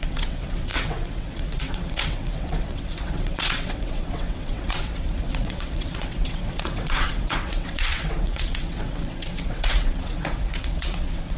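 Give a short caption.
Wood fire of logs and twigs burning in a fireplace, crackling with irregular sharp pops, a few of them much louder than the rest.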